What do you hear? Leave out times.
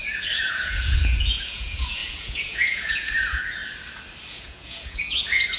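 Several wild birds calling and singing, with short chirps and whistled phrases overlapping one another.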